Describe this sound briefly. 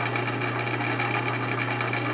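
Metal lathe running at a steady speed with a constant motor hum, a twist drill boring into a spinning pot-metal cap to drill out a snapped brass bolt, with faint scratchy ticking from the cut.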